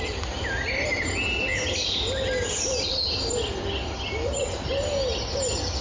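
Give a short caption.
Several songbirds singing at once, a dense run of overlapping high chirps and trills, with a few lower repeated calls mixed in. A steady low rumble lies underneath.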